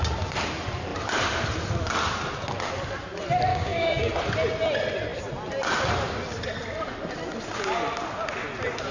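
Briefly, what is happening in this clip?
Badminton rally in a large hall.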